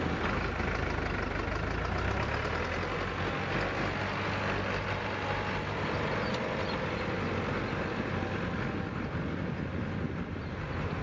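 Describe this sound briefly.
Farmtrac 6055 diesel tractor engine running as the tractor drives past close by, a steady low drone.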